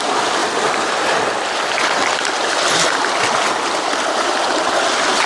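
Sea swell washing and splashing against the shore rocks in a steady surge that swells a little near the end, with a few faint clicks over it.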